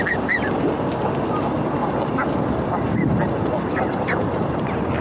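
Greylag geese with goslings giving short calls close by: a quick run of calls in the first half-second, then scattered fainter ones.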